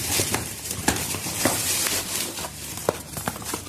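Small cardboard soap boxes being handled: rustling with irregular light taps and clicks as the boxes are set down and picked up.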